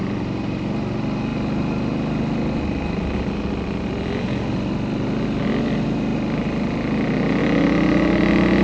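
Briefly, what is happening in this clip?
Motorcycle engine running at low speed.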